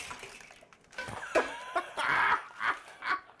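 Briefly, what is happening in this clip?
Dry pasta spilling from its bag and scattering over the floor: a run of small, irregular clicks and clatters, with short startled voice sounds among them.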